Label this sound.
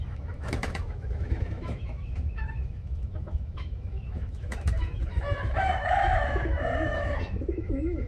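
birds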